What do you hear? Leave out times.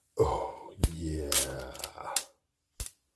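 Clear plastic protective film being peeled off a handheld remote control, with sharp crackles and a few clicks.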